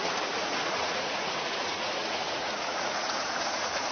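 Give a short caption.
Water gushing from a solar-powered tubewell's outlet pipes and splashing into a concrete tank: a steady rushing noise.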